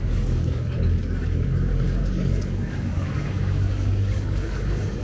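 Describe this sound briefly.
Steady low rumble of the Glória funicular car running on its rails, heard from inside the car.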